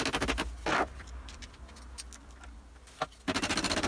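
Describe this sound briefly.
Hand tool rasping on a small aluminium part clamped in a bench vise. It comes in two clusters of gritty scraping bursts, each made of rapid strokes.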